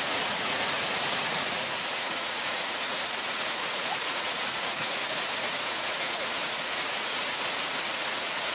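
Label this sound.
waterfall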